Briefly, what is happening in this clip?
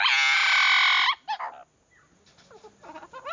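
Amazon parrots calling.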